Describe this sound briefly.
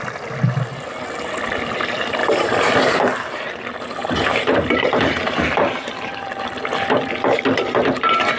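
Thick chicken curry gravy bubbling and popping as it simmers in a metal pot, with irregular pops. A wooden spatula stirs through it and scrapes the pot.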